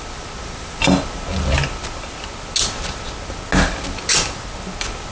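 Four short knocks and clicks from handling an insulated water bottle and opening its cap, the loudest a thump a little past halfway.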